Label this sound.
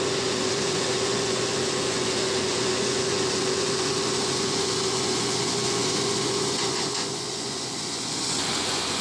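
thresher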